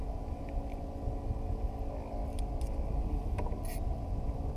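A boat engine hums steadily under a low rumble of wind and water on the microphone, with a few faint clicks in the second half.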